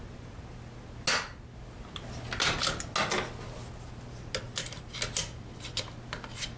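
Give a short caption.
Steyr Mannlicher Zephyr II .22 LR bolt-action rifle being worked by hand: sharp metallic clicks and clacks of the bolt lifting, sliding and locking, some in quick clusters of two to four, others single, about a dozen times.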